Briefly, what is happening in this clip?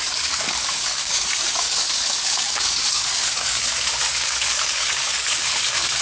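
Small waterfall splashing into a rock pool.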